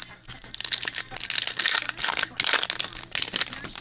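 Trading card pack wrapper crinkling and cards sliding and flicking against each other as a pack is handled: a run of irregular, crackly rustles with sharp little snaps.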